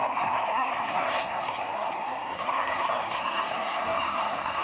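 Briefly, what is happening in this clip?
Simulated V8 engine sound from the RC truck's 'DasMikro' sound module, played through its small speaker and running steadily.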